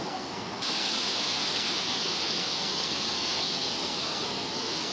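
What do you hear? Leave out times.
A faint steady high-pitched drone with a few soft clicks.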